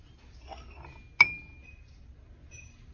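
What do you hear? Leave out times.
Ceramic dishes clinking as they are handled on a store shelf.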